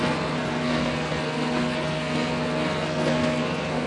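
A machine running steadily: a low hum with a constant whine above it and a fainter tone pulsing on and off about twice a second.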